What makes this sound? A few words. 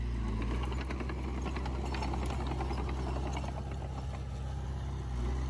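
bulldozer engine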